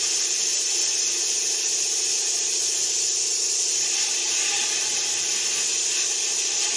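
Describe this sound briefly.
Air blown through the engine's cooling passages, a loud steady hiss as it forces pink coolant to spray out of the open thermostat housing.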